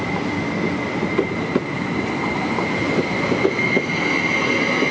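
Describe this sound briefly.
A Südostbahn Traverso, a Stadler FLIRT electric multiple unit, pulling out of a station and running past. Its electric running gives a steady high whine of several tones over the rumble of the wheels.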